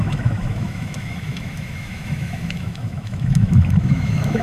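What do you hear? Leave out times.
Underwater sound of scuba diving.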